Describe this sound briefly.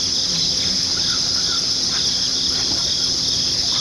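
Evening insect chorus: a steady, high-pitched trill with a regular pulsing.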